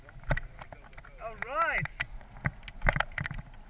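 Mountain bike setting off down a rutted, stony dirt track: a run of knocks and rattles from the bike and helmet-mounted camera jolting over the ground, with wind on the microphone. A short voice call that rises and falls in pitch comes about halfway through.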